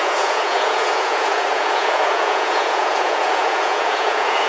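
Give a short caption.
A steady, even hiss with no words and no distinct events, unchanged throughout.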